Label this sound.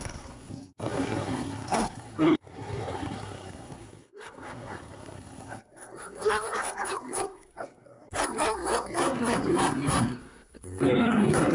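roar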